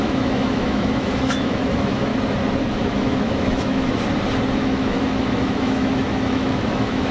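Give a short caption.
Steady rushing kitchen noise with a low hum from a hot dosa griddle (tawa) and its surroundings, as dosa batter is spread, scraped and folded on the griddle.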